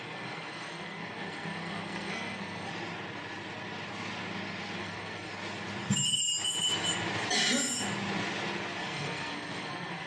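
Several electric fans running with a steady hum made of several fixed tones. About five and a half seconds in comes a sudden sharp knock with a short high squeal, and a second brief loud noise follows about a second and a half later.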